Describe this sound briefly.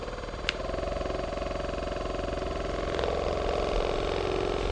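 Percussive massage gun running, its head hammering rapidly into the muscles of the back and buttocks with a steady buzz.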